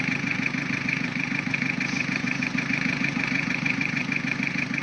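Toyota 3L four-cylinder diesel engine idling steadily, with an even, rhythmic diesel clatter.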